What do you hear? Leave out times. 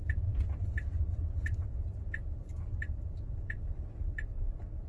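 Low, steady road rumble inside the cabin of a moving Tesla electric car.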